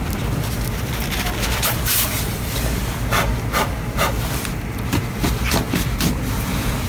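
A tabby cat chewing and smacking on shredded cooked chicken breast close to the microphone: a string of irregular short clicks, thickest from about one and a half seconds in.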